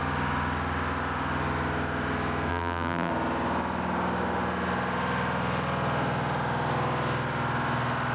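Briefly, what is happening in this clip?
Shipboard engine machinery running steadily below decks: an even, loud drone with a low pulsing beat that comes and goes.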